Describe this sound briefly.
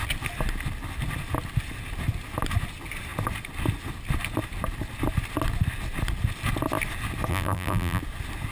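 Ellsworth Evolve mountain bike riding over a rocky trail: tyres rumbling over dirt and stones, with frequent irregular knocks and rattles as the wheels hit rocks.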